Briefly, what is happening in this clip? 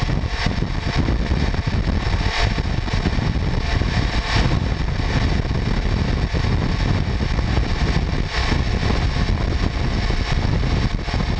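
Kawasaki Ninja 400 parallel-twin engine running steadily at road speed, under a heavy, even rumble of wind on the microphone.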